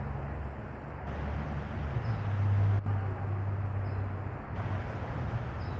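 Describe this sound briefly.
Outdoor ambience: a low steady engine hum from traffic, wavering slightly in pitch.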